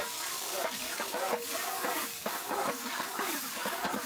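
Chopped onions frying in hot oil and ghee, sizzling steadily, with frequent knocks and scrapes as they are stirred.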